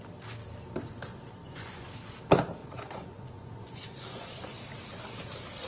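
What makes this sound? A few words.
water tap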